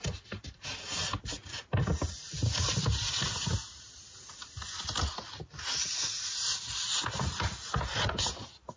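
A sheet of paint-printed paper rustling and crackling as it is picked up and handled. It gives irregular crinkles, swishes and small clicks, with a brief pause about halfway through.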